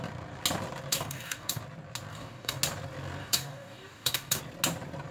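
Metal Beyblade spinning tops, Guardian Leviathan and Mercury Anubis, spinning and clashing in a plastic stadium: irregular sharp clicks and clacks as they strike each other and the stadium wall, over a low steady whir.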